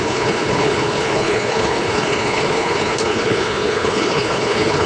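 Hair dryer running steadily with a constant hum while a wet chinchilla is dried; a single short click about three seconds in.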